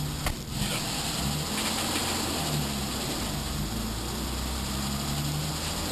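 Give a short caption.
Saloon race car's engine heard from inside the cabin, its revs rising and falling at low speed as the car makes its way across the runoff back toward the track after sliding off.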